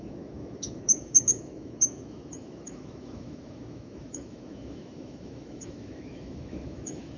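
Blue-crowned hanging parrot (serindit) calls: about ten short, sharp, very high chirps at irregular intervals, over a faint steady high whine.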